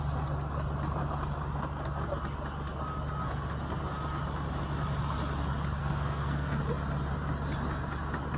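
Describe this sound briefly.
Heavy diesel engine of earthmoving equipment running steadily.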